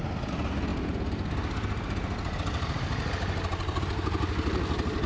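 Single-cylinder 14 hp diesel engine of a 1969 DT-14 tractor running steadily with a rapid, even beat.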